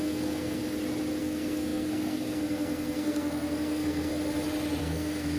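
Komatsu SK820 skid steer's engine running steadily as the machine drives. About four and a half seconds in, a second, lower hum joins in.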